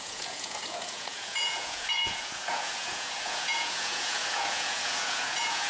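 Food sizzling in a metal pot on a gas stove while a metal spoon stirs it, clinking against the pot several times with a short ring. The sound cuts off suddenly near the end.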